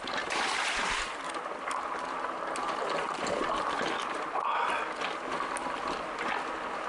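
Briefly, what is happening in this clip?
Loaded Magicycle Cruiser e-bike rolling downhill over a rough gravel and dirt track: tyres crunching on stones while the frame, rear rack and handlebar-mounted gear rattle and knock with every bump. There are several louder bursts of clatter.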